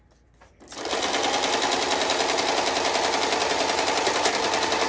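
Household electric sewing machine running a straight stitch at speed, a fast even clatter of needle strokes. It stops for under a second at the start, then runs steadily again.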